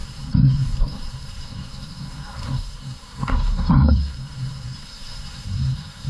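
Water lapping and slapping against a floating pontoon, an uneven low rumble with a few louder slaps, the loudest about three and a half seconds in.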